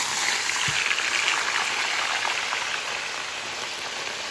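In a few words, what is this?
frying fish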